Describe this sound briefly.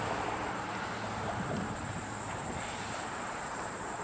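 Mexican free-tailed bat colony chattering in its roost under a highway bridge: a steady high-pitched chatter of many calls, which signals the bats are getting ready to fly out.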